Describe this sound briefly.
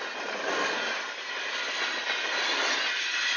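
Freight cars of a mixed freight train rolling past close by, a steady rumble and clatter of steel wheels on the rails.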